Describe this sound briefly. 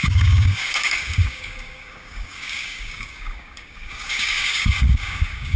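Irregular low thuds and rustling from a camera-wearing player moving through an indoor airsoft course, with a few faint sharp clicks.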